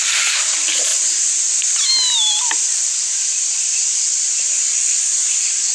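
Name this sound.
kitten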